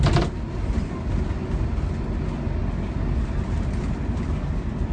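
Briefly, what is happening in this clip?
Scania K230UB Omnilink bus's rear-mounted five-cylinder diesel engine and driveline running under way, heard from inside the passenger saloon as a steady low rumble.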